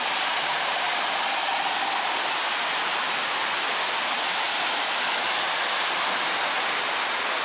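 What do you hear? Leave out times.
Water cascading over artificial rockwork into a pool, a steady, even rushing.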